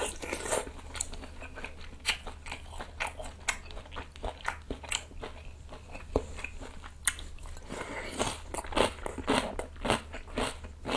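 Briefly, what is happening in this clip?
Close-miked eating sounds of a person chewing sundae hot pot with blood sausage and ramen noodles: wet chewing and lip smacks in quick clicks, broken by a few slurps.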